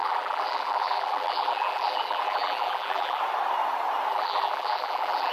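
Several birds chirping, short high calls repeated every second or so, over a steady background rush. From about five and a half seconds in, one bird starts a quick run of short repeated notes.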